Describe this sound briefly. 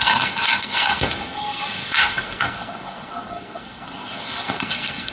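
A bamboo gimbap mat handled over a wooden cutting board as a seaweed rice roll is rolled and pressed by hand: scattered rustles and light clicks of the bamboo slats.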